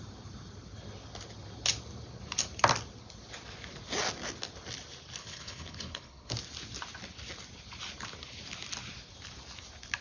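Small plastic clicks and rustling as a lancing device and blood glucose meter kit are handled: three sharp clicks about two to three seconds in, then a rustle and lighter clicks and handling noise from the meter's fabric case.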